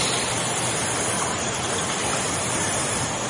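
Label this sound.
insects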